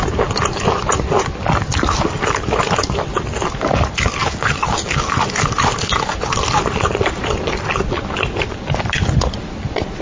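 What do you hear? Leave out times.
Close-miked eating of pork kimchi stew.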